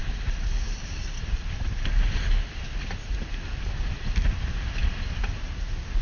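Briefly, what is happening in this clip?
Wind rumbling on the camera microphone aboard a small boat at sea.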